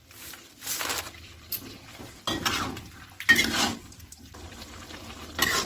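Metal spatula stirring and scraping stir-fried tempeh and bitter melon around a nonstick wok, in a handful of separate strokes about a second apart.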